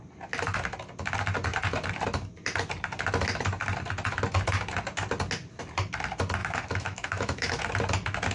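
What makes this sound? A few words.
computer keyboard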